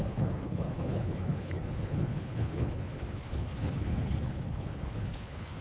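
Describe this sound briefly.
Heavy rain of a sudden summer thunderstorm pouring down steadily.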